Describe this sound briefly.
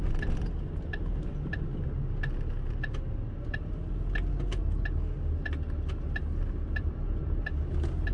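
A car driving on a wet road, heard from inside the cabin: a steady low road rumble with tyre noise and a few short knocks.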